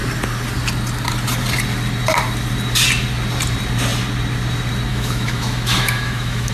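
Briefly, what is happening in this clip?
Close-up chewing.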